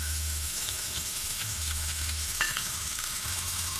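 Sliced onions sizzling in hot oil in a frying pan: a steady hiss with fine crackling and spitting ticks.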